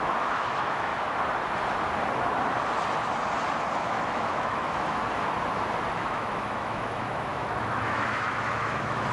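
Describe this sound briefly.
Steady hiss of multi-lane freeway traffic, tyres on pavement.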